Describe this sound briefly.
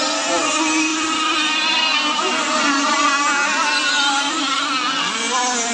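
Several gas-powered RC tunnel catamaran powerboats racing together, their small two-stroke engines whining at speed, with several pitches wavering up and down against each other.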